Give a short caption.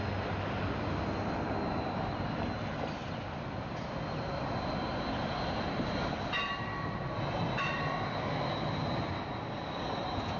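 City street traffic with a battery-powered streetcar and articulated electric trolleybuses rolling past.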